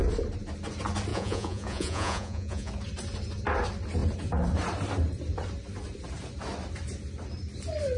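A dog sniffing and moving about while searching for a scent, with small scuffs and clicks and two louder knocks a little under a second apart near the middle.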